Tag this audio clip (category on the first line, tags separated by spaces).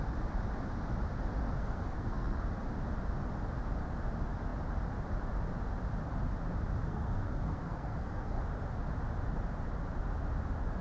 Soundscapes > Nature
phenological-recording soundscape sound-installation alice-holt-forest weather-data field-recording data-to-sound artistic-intervention nature natural-soundscape raspberry-pi Dendrophone modified-soundscape